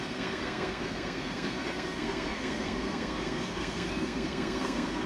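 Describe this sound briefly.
Freight train of autoracks, gondolas and covered hoppers rolling past at a grade crossing: a steady rumble and rattle of cars and wheels on the rails, with thin high wheel-squeal tones running through it.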